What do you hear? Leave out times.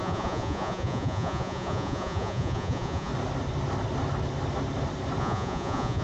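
Steady engine and road noise heard inside the cab of a moving vehicle, a constant low rumble under an even hiss.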